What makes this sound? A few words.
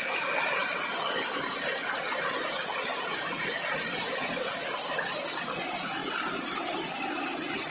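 waterfall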